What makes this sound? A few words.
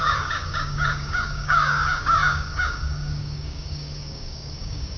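bird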